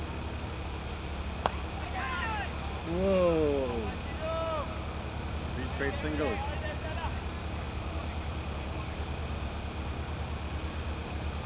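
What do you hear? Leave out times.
A steady low rumble of background noise.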